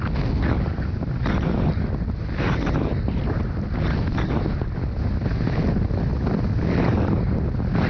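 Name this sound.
wind noise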